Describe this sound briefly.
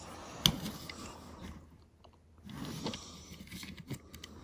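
Small toy car pushed back and forth across a fabric couch arm, its wheels rolling and scuffing on the upholstery in two stretches.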